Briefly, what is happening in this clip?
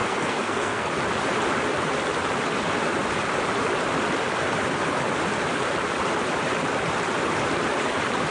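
Shallow rocky creek rushing steadily over small cascades and boulders.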